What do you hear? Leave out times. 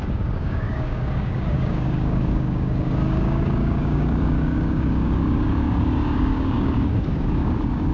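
Honda Shadow 750 ACE's V-twin engine riding along a road.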